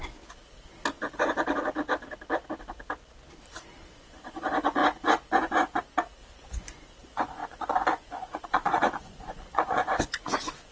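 Felt tip of a thick Sharpie marker scratching across watercolour paper as an outline is drawn: faint, in several runs of short strokes with brief pauses between.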